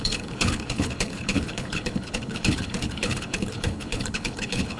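Wire whisk beating instant pudding and milk in a glass bowl, its wires clicking rapidly and irregularly against the glass as the pudding thickens.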